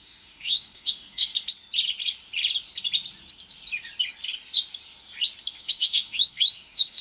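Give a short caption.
A four-month-old house finch × Timbrado canary hybrid (mule) is singing in long phrases of rapid, high twittering notes.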